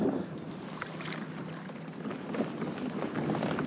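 Wind buffeting the microphone over choppy water splashing against a kayak hull, with a few short knocks and splashes while a redfish is netted alongside.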